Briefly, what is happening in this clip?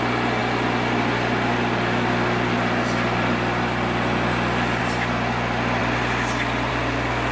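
Vibratory bowl feeder running: a steady hum from its vibrating drive under a dense, continuous rattle of hinge corner keys being shaken around the stainless bowl and out along the feed track, with scattered sharper clicks.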